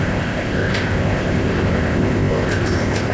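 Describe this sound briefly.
Coal train's hopper cars rolling past: a steady rumble of steel wheels on the rails, with occasional clacks.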